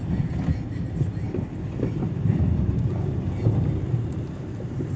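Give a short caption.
Spinning cloth brushes of an automatic car wash slapping and rumbling against the car, with water spraying on the glass, heard muffled from inside the cabin.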